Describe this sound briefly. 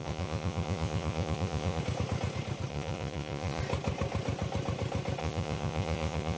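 Single-cylinder diesel engine of a two-wheel walking tractor running steadily with an even, rapid beat of firing strokes as it hauls a heavily loaded trailer up a dirt slope.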